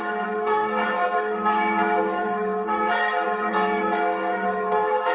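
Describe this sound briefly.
Full peal of two swinging bronze church bells, heard close up in the bell tower: the large 1899 Ohlsson bell tuned to f' and the smaller 1985 Karlsruhe bell tuned to a-flat'. Their clapper strokes come in quick succession, interleaving, each one ringing on into the next.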